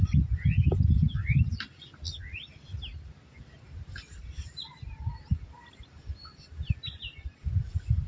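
Birds chirping, many short quick calls. Louder low rumbling noise comes in during the first two seconds and again near the end.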